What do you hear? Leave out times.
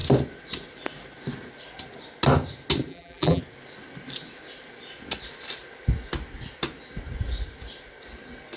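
A blade chopping into a coconut.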